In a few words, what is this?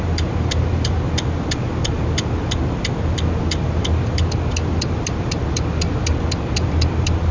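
ticking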